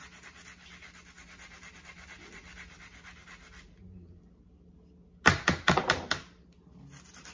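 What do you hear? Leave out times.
An onion being grated on a hand grater, rapid rasping strokes. The grating stops briefly and a quick run of about five loud knocks follows, the loudest sound, before the rasping resumes.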